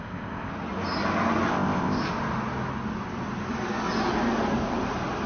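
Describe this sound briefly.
Rumble of a passing road vehicle.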